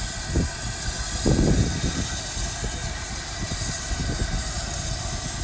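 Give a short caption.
Two steam locomotives, LMS Royal Scot 4-6-0 No. 46100 and BR Standard Britannia Pacific No. 70000, running slowly coupled together with no train. Their sound is a steady noisy rumble with irregular low surges, not an even beat.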